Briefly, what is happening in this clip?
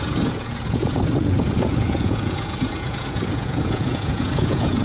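Massey Ferguson 1035 DI tractor's three-cylinder diesel engine working under load as it hauls a trolley heaped with soil, running steadily with uneven louder swells.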